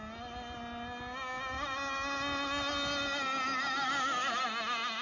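Gas-powered RC hydroplane's two-stroke engine running flat out, a high wavering buzz that grows louder as the boat runs in close. It falls away sharply right at the end.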